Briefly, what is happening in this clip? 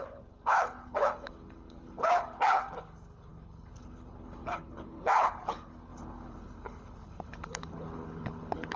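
Kelpie-mix dog barking excitedly at a lawn sprinkler's spray.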